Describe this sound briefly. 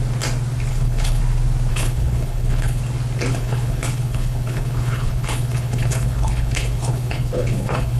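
Close-up chewing and biting of soft, chewy cream-filled butter condensed-milk bread, with many small wet mouth clicks scattered throughout. A steady low hum runs underneath.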